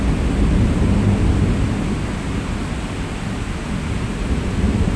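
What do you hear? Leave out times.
Heavy rain falling in a steady hiss, heard through a window pane.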